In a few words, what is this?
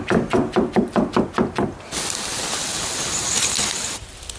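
knocking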